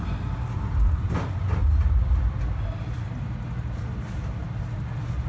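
Metal ladle scooping sauce from a pan and spooning it over cooked crabs, with a couple of brief scrapes about one and a half seconds in, over a steady low rumble.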